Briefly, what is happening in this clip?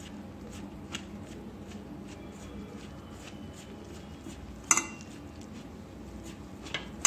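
A few sharp metallic clinks against a stainless steel mixing bowl.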